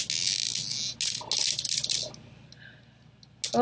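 Steel balls of a Newton's cradle clacking against each other, a quick series of sharp metallic clicks that stops about two seconds in.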